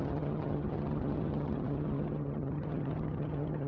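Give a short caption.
Steady, loud wind rush buffeting the microphone, with no distinct engine tone.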